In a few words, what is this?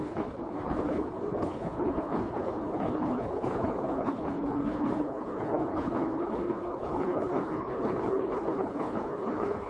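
train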